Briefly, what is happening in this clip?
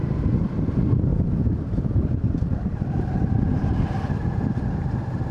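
Motorcycle under way: heavy wind rush over the microphone mixed with the engine, whose note rises a couple of times as it speeds up.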